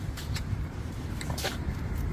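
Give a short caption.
Footsteps of a person and a small dog on a concrete sidewalk.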